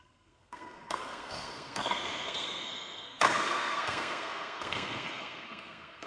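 Badminton rackets striking a shuttlecock during a doubles rally: sharp hits roughly once a second, each echoing on in a large hall. The loudest hit comes about three seconds in.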